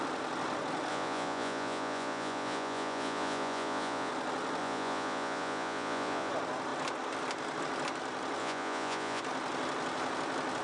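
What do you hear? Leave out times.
Multi-head computerized embroidery machine with sequin attachments stitching at speed: a steady, fast mechanical clatter of the needles and sequin feeders.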